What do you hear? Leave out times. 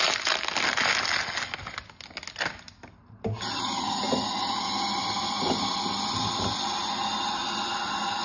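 Irregular crinkling and rustling as dry rice noodles are handled.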